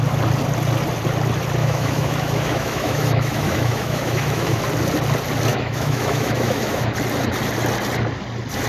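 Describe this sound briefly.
Outdoor wind and choppy water lapping, heard as an even rushing hiss.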